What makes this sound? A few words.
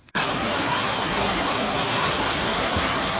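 bird, surf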